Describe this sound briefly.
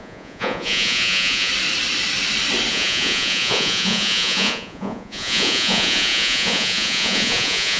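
Small tracked robot's electric gear motors and plastic tracks driving across a tile floor.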